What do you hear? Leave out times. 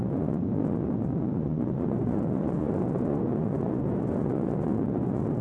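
Wind blowing across the microphone, a loud steady rumble with no clear pitch.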